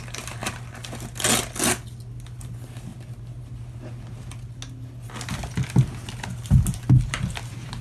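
Crinkly plastic packet being torn and crumpled by a child's hands: bursts of rustling in the first two seconds, a quiet spell, then more rustling with a couple of low bumps near the end.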